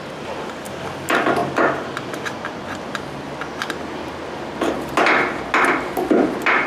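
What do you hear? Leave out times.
Hammer lightly tapping the starter motor of a 2006 Ford Expedition with a no-crank fault, the trick for getting a sticking starter to turn over. A few separate taps come first.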